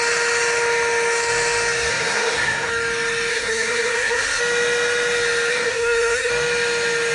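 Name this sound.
vacuum cleaner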